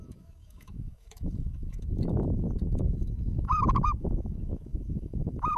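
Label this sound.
zebra dove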